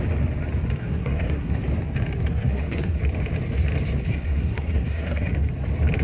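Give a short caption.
Car cabin noise while driving slowly over a rough, wet dirt road: a steady low engine and tyre rumble with small knocks and rattles from the bumps.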